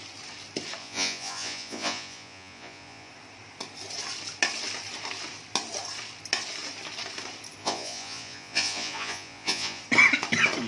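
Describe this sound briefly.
Spatula scraping and clinking against a stainless steel pan as split chana dal and urad dal are stirred while they fry in hot oil and ghee, with a light sizzle under the irregular scrapes. The dal is being roasted golden for a South Indian tempering.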